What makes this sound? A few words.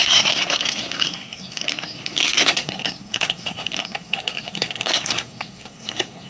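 plastic packaging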